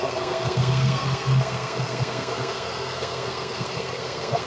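Street traffic with a vehicle engine idling: a steady low engine hum that is strongest and pulses a little about a second in.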